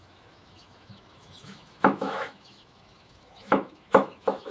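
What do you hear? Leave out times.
Broad-bladed knife chopping a cucumber on a wooden cutting board.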